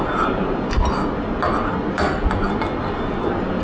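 Cutlery clinking against dishes while eating: about four sharp clinks in the first two and a half seconds, then softer handling.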